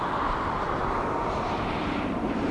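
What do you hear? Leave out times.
Boeing 787-8 airliner's Rolls-Royce Trent 1000 turbofans at take-off thrust during the climb-out, a broad jet noise growing louder as it nears overhead.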